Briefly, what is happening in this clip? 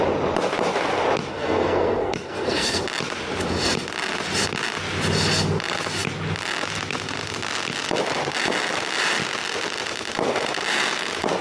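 Brothers 'Wild West' 200-gram fireworks cake firing.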